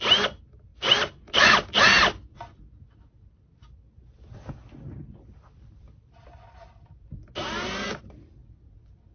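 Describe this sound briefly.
Cordless drill driving a screw through a plate into a pedestal base.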